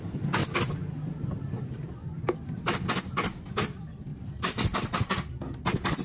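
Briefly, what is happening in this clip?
Sharp clicks or knocks in quick runs of two to five, repeated several times with short pauses between runs.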